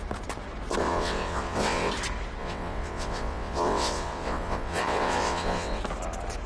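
Tennis ball being hit back and forth in a practice rally: a handful of sharp racket strikes and ball bounces, some in quick pairs, each ringing briefly in an empty stadium.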